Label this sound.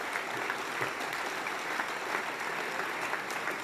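applause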